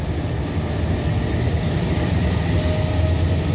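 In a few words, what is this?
train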